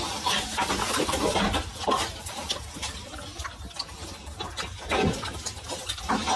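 Domestic pig making short grunts and snuffling mouth noises at food held to its snout, about five separate sounds with pauses between them.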